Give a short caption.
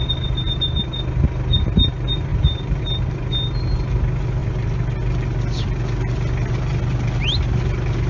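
Jeep engine running steadily at low speed.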